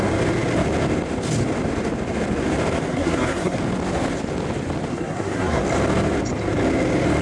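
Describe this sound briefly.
Ride noise of a Suzuki Burgman 400 maxi-scooter, its single-cylinder engine and the wind played back at high speed: a dense, steady rushing roar with faint wavering engine tones.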